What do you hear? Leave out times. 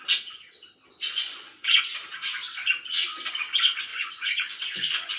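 Several pet budgerigars chirping and warbling together in a dense, continuous chatter of quick sharp chirps, with a few brief pauses.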